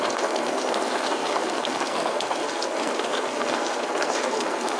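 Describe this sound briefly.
A pot of chili simmering on the stove: steady bubbling with faint pops.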